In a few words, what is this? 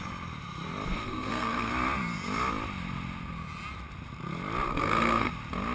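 motocross bike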